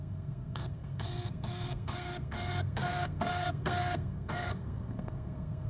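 Ri-5802DD portable Bluetooth thermal receipt printer printing a receipt: its paper feed runs in a quick series of short, evenly pitched whirring bursts for about four seconds, then stops.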